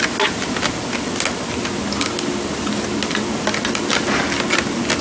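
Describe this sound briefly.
Light, irregular clicks and taps of a kitten playing on a carpeted scratching post with a spring-mounted pompom toy.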